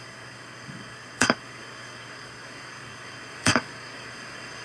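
Two quick double-clicks of a computer mouse, about two seconds apart, over faint room hiss.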